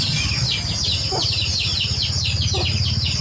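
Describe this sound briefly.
Outdoor insect chorus: a steady high buzz with rapid, regular pulsing, over a low rumble.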